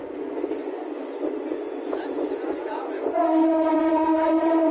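DEMU local train rolling slowly along a station platform, heard from inside the coach, with steady wheel and coach noise; about three seconds in a train horn sounds one loud held tone lasting about two seconds.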